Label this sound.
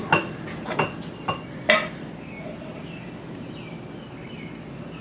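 hand plane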